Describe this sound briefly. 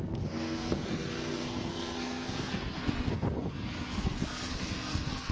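Wind buffeting the microphone.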